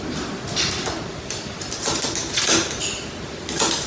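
Several light, unevenly spaced clicks and taps, about eight in four seconds, as the small parrot steps into the plastic pet carrier beside the target stick.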